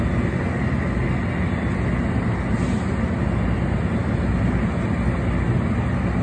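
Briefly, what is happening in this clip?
MARC commuter train behind an MP36PH-3C diesel locomotive, rolling slowly past: a steady diesel drone and the rumble of the passing bilevel coaches.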